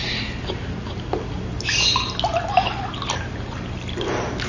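Water poured from a plastic pitcher into a drinking glass, starting about two seconds in and running on to near the end.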